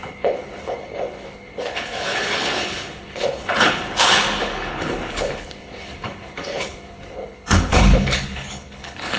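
Front door opening and being shut: a run of latch clicks and knocks, a sharp click about three and a half seconds in, and the door closing with a heavy thump about seven and a half seconds in.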